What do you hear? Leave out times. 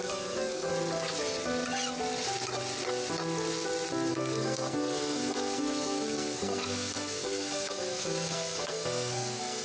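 Chopped onion and garlic sizzling in hot oil in a carbon steel wok. The sizzle starts suddenly as they go in, with sharp clicks and scrapes of a metal wok spatula against the pan.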